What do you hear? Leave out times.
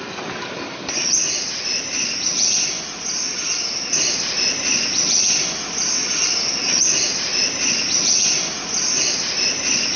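A faint, high-pitched chirring call from a small animal in the forest.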